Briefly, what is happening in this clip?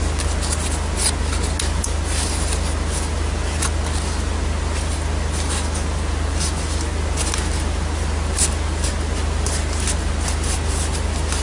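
A 2000-ruble banknote being folded and creased by hand: scattered crisp paper rustles and crinkles with a few sharp ticks, over a low steady hum.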